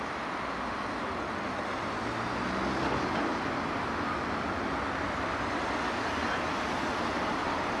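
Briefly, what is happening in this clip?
Jet noise from an easyJet Airbus airliner climbing out overhead: a steady, even rush of engine sound.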